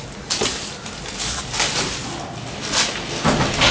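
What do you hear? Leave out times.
Scattered taps, scuffles and rustles of Burmese kittens playing with a feather toy and a plastic bag on a tiled floor.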